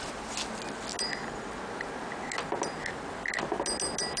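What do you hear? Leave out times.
Hand-cranked Singer 12K sewing machine being turned: sharp metallic clicks and clinks from its moving parts.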